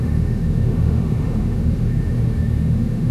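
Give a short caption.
Suzuki GSX-S1000F's inline-four engine idling steadily.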